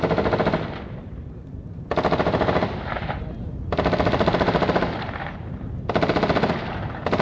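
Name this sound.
machine gun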